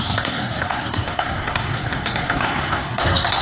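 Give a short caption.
Table tennis rally: the plastic ball clicking quickly back and forth off bats and table in a sports hall.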